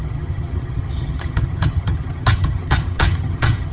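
Computer keyboard typing: a quick run of about ten keystrokes that begins about one and a half seconds in, after a quiet start.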